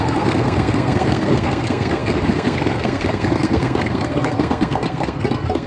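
Crowd of spectators cheering and clapping loudly after a point, with a few shouts at the start; the applause eases off near the end.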